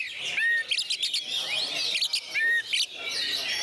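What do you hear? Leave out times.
Oriental magpie-robin (kacer) singing loudly: clear whistled notes that slide down in pitch, broken several times by fast stuttering runs of clipped notes, the rapid-fire 'tembakan' (shots) that kacer contest birds are judged on.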